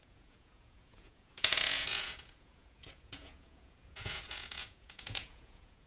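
Small beads clinking and rattling as they are handled: one sharp clatter about one and a half seconds in, then a cluster of lighter clicks and rattles a couple of seconds later.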